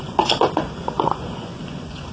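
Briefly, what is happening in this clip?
Thin plastic deli container crackling and clicking as its snap-on lid is pried open by hand, in short clusters of sharp clicks with pauses between.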